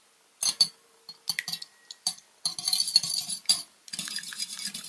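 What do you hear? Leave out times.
Wire whisk beating a raw egg in a white ceramic bowl.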